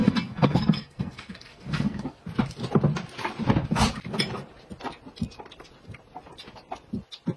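Tableware sounds at a meal: irregular clicks and clinks of chopsticks, plates and a small glass jar being handled, with chewing and low muffled mouth sounds.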